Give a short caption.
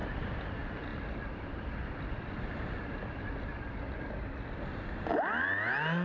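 Wind rushing over the onboard camera of a remote-control plane gliding without a motor tone.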